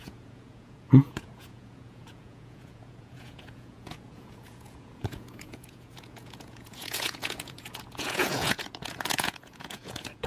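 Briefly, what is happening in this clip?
Foil Pokémon booster pack wrappers being torn open and crinkled, in two bouts of rustling.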